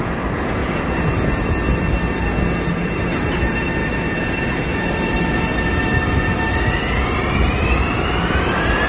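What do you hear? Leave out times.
Long Island Rail Road M7 and M9 electric multiple-unit trains running past with steady rail and wheel noise.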